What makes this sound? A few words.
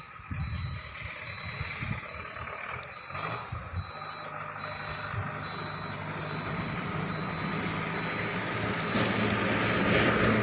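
reversing beeper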